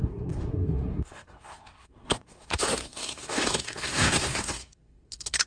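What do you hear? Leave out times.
Close handling noise of car accessories.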